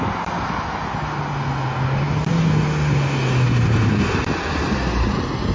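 A Ford Fiesta ST150 Mk6's 2.0-litre four-cylinder engine and exhaust accelerating past. The note climbs, then drops in pitch as the car goes by, and it is loudest about three and a half seconds in.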